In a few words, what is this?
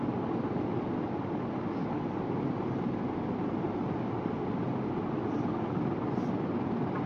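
background noise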